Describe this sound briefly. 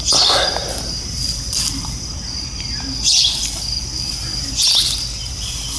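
Steady high insect trilling in the background of an outdoor morning, with a few short chirps over it.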